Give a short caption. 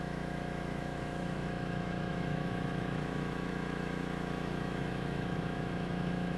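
Small 212cc gas engine of a pressure washer running steadily under load, with the high-pressure spray of a 16-inch stainless steel surface cleaner hissing on a concrete driveway.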